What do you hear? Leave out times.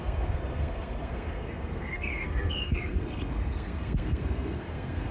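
Outdoor ambience: a steady low rumble.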